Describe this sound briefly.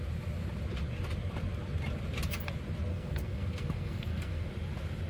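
Steady low rumble of a Boeing 787-8 airliner's cabin, with irregular clicks and rustles from the seat-back magazine and seat fittings being handled.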